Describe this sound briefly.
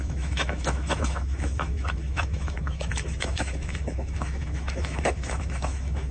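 18-day-old puppies suckling at their mother's teats: irregular small wet smacking and clicking sounds.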